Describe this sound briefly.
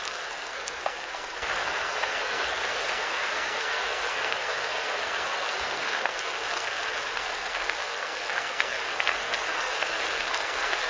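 Water drops falling from an overhead grid of drip emitters into a shallow pool, a dense steady patter like rain on water with a few sharper single drips.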